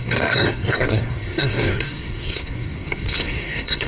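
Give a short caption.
Metal clinks and taps as steel tools and the parts of a car air-conditioning compressor's magnetic clutch (pulley and hub plates) are handled and knocked together, each with a short ring.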